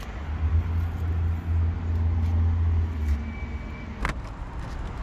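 Low rumble of a motor vehicle's engine, loudest for about three seconds from about half a second in, over a faint steady hum, with two sharp clicks near the end.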